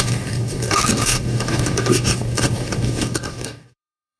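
Light clinks and taps of dishes and utensils at a kitchen counter, over a steady low hum. The sound cuts off abruptly near the end.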